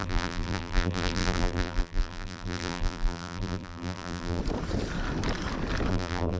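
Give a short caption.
Mountain bike riding down a rocky dirt trail: tyres crunching over dirt and rock and the bike clattering over bumps, under a steady rumble of wind on the microphone.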